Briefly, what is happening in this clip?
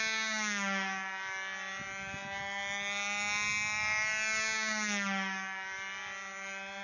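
Fox .35 two-stroke glow engine of a scratch-built Veco Chief control-line model plane running steadily in flight.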